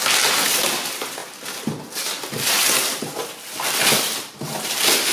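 Clear plastic stretch wrap being torn and pulled off a cardboard box, crinkling and crackling in repeated bursts.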